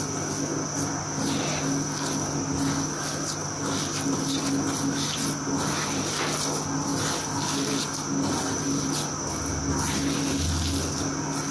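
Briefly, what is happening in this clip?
Fingers rubbing and pressing a crumbly ghee-and-egg dough mixture against a ceramic plate, making faint, irregular scratchy rustles. Under them run a steady high-pitched whine and a low hum.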